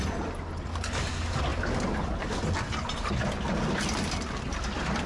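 A boat's engine running steadily as a low rumble, with scattered light clicks and knocks from crabs being handled and sorted on deck.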